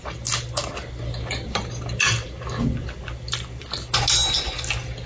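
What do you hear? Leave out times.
Close-up chewing of a bite of garlic naan with saag paneer.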